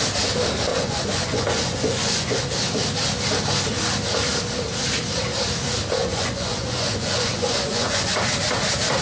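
Whiteboard eraser rubbing across a whiteboard in rapid back-and-forth strokes, wiping off marker writing.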